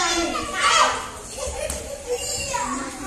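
Children's voices calling out and shouting in play during a hand game, loudest right at the start and again about half a second in.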